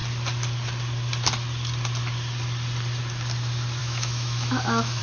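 A few sharp, separate clicks of HO-scale model train cars being set on the track and coupled by hand, over a steady low hum.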